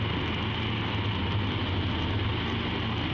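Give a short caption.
O&K hydraulic mining shovel running steadily as it digs and loads: a constant low machine drone with no breaks.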